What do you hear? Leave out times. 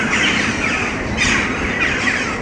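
Wild birds chirping and singing continuously, a busy chorus of short calls, with an occasional louder call standing out.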